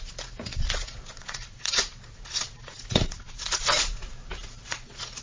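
Foil wrapper of a 2022 Topps Update baseball hobby pack being torn open and crinkled by gloved hands: a series of short rips and crackles, the sharpest near the start and about three seconds in.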